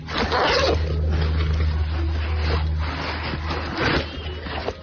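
Backpack being opened and rummaged through by hand: fabric and straps rustling and scraping, with a louder scrape just after the start and another about four seconds in, over a low steady hum.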